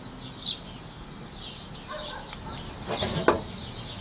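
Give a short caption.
Birds chirping.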